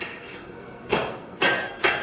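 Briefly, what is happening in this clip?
Hand hammer forging a red-hot wrought iron bar on a steel anvil.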